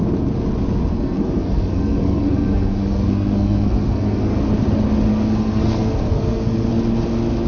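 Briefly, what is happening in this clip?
Mazda RX-8's rotary engine running and tyres hissing on a rain-soaked road, heard inside the car's cabin. A steady low rumble of rain and road noise lies under it. The engine note climbs gently a few times as the car picks up speed.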